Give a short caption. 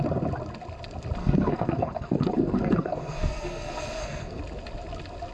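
Scuba regulator breathing heard underwater.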